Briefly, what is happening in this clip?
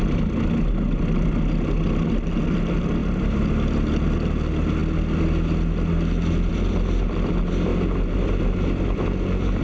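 Briggs & Stratton LO206 four-stroke single-cylinder kart engine running hard at racing speed, heard from the kart itself.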